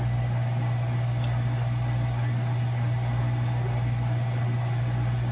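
Steady low electrical hum with a faint fan hiss from a running hot air rework station on the bench.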